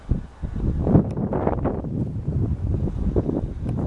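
Gusty Santa Ana wind buffeting the microphone: an uneven low rumble that rises about half a second in and keeps swelling and dipping.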